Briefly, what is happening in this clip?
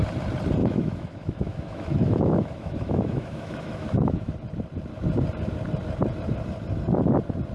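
A 2008 Ford F250's 6.4L turbo diesel V8 running, uneven in level with irregular loud surges for the first two-thirds.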